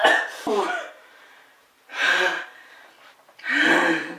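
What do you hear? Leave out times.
A person gasping and panting from the burn of ghost chili pepper sauce: a sudden loud, strained gasp with voice in it.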